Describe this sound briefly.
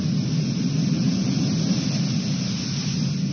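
Steady rumble of a vehicle driving through floodwater in the rain, heard from inside the cab, with a hiss of water spray and rain.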